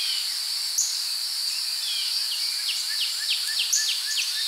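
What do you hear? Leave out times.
Field ambience: a steady high-pitched insect drone.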